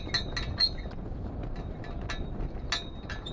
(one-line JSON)
{"title": "Castle Flag, R. do Castelo, Marvão, Portugal - Castle Flag", "date": "2019-06-15 15:48:00", "description": "Castle flag on the wind", "latitude": "39.40", "longitude": "-7.38", "altitude": "850", "timezone": "Europe/Lisbon"}